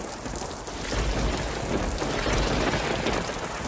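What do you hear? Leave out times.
Rain falling with rolling thunder, the deep rumbles swelling and fading several times.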